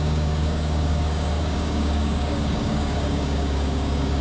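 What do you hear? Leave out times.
Van's RV-7A single piston engine and propeller droning steadily in flight, heard inside the cockpit.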